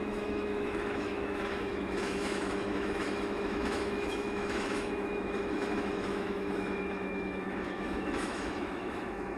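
Cabin noise inside a Wright Pulsar 2 single-deck bus on a VDL SB200 chassis while it is under way: the engine and drivetrain run steadily with a whine that sinks slightly in pitch, and the body rattles briefly several times.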